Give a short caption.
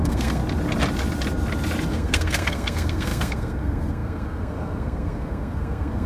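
Inside a moving taxi: the steady low rumble of the car's engine and tyres on the road.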